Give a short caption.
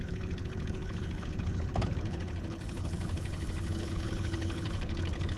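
Boat outboard motor running at a steady idle.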